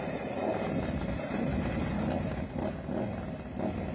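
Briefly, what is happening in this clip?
Two Harley-Davidson V-twin bagger motorcycles running side by side, revved in uneven blips.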